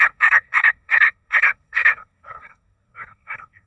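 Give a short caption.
Male grey francolin calling.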